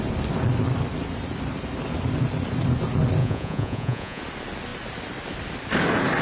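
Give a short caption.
Heavy rain falling steadily on a muddy lane, with two peals of thunder.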